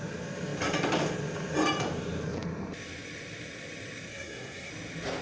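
Gas stove burner hissing steadily under a pot of water set on to boil, after two short bursts of handling noise about one and two seconds in.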